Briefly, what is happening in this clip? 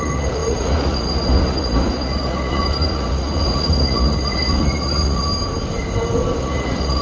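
A New York City Subway 1 train rounding the tight South Ferry loop, heard from inside the car. The wheels rumble steadily, and a high-pitched wheel squeal from the sharp curve swells and fades repeatedly.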